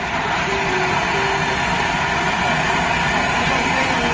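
A fishing boat's engine running steadily and loudly, with a low, even chugging under a broad noise.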